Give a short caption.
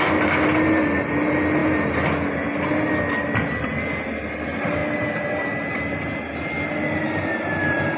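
Caterpillar 320D tracked excavator working: its diesel engine runs steadily under a high whine that drifts slightly up and down in pitch as the load changes.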